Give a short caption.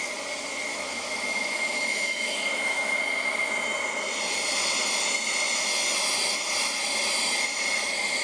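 KM Grand LR-BL570 battery-powered blower running steadily: a rush of air under one high, steady whine from its fan.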